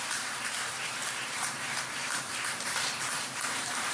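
Audience applauding: a steady spread of hand claps, with single sharper claps standing out several times a second.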